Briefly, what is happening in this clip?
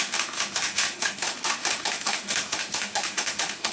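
Fork beating an egg into chicken broth in a plastic bowl: rapid, even clicking of the fork against the bowl.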